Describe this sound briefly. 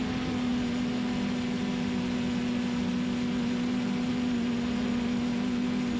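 Hubsan Zino Pro quadcopter's four brushless motors and propellers humming steadily in forward flight, recorded close up by a GoPro mounted on top of the drone.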